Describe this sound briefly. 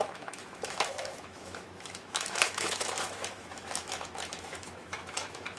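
Hard plastic clicking and knocking with crinkling of plastic wrapping as a food processor's accessory storage case is opened and its blades and discs handled.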